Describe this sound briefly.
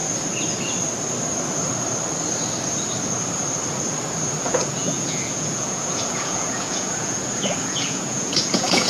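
Crocodile lunging and thrashing in shallow water as it seizes a turtle.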